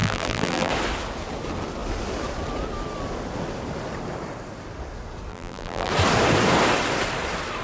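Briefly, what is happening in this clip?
Ocean waves breaking in several slow swells.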